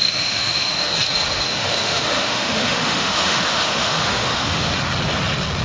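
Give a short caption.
Boeing 727's three Pratt & Whitney JT8D jet engines at takeoff power as the jet accelerates down the runway toward liftoff. The roar grows steadily louder as it approaches, and a high whine holds steady.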